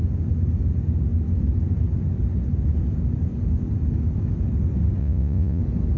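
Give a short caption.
Steady low rumble of a jet airliner heard from inside the cabin as it moves on the ground, engines and rolling noise blended, with a faint steady hum over it.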